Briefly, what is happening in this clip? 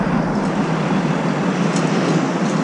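Steady city traffic noise heard from a moving bicycle.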